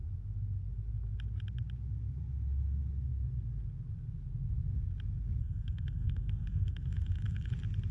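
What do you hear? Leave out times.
Moving vehicle heard through an outside-mounted action camera on a snowy road: a heavy low rumble of wind and running.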